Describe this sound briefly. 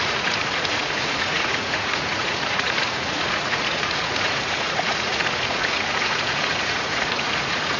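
Pond fountain spraying, its water falling back onto the pond surface in a steady splashing patter.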